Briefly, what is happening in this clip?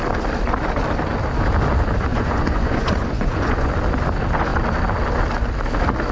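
Mountain e-bike riding on a trail.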